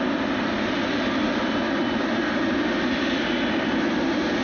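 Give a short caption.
Boeing 777F freighter's GE90 turbofan engines running steadily while taxiing: an even jet rush with a faint high whine over it.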